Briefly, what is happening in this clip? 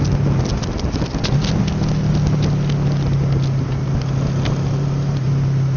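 Honda VFR800's V4 engine running at steady cruising speed under heavy wind rush and road noise, its note holding level with small throttle changes.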